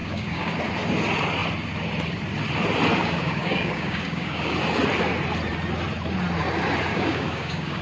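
Water washing around a moored outrigger boat with wind on the microphone, over a low steady boat-engine hum. A short knock comes just after the start.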